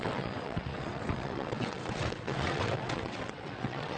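Aerial fireworks shells bursting in quick succession: many sharp bangs and crackles one after another, several a second.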